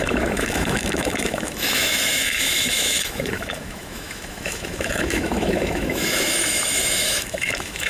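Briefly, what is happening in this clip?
A scuba diver breathing through a regulator underwater.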